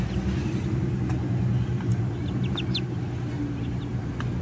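Newly hatched ducklings peeping: a few short, high peeps, several close together around the middle, over a steady low hum.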